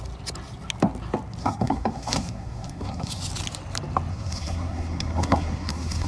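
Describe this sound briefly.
Screwdriver working loose the metal hose clamps on the fuel lines: scattered small metallic clicks and scrapes.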